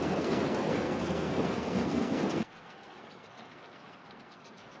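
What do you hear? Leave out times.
Loaded sugar beet wagons rolling on the track, a loud steady rumble and clatter of wheels on rail.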